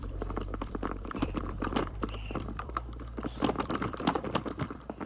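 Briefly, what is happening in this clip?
Mountain bike tyres crunching and rattling over a rooty dirt trail.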